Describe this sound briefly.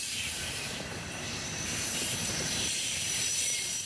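Norfolk Southern double-stack intermodal freight train's loaded container well cars rolling past, steel wheels squealing against the rails in thin high-pitched squeals over a steady rolling rumble.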